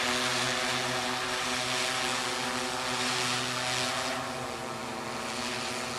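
Delivery drone hovering overhead while it lowers a package on a tether, its propellers giving a steady hum of several even tones over a rushing hiss, a little quieter from about four seconds in.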